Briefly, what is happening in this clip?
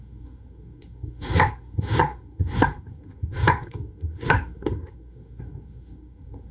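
Chef's knife slicing Korean radish into thin squares on a wooden cutting board.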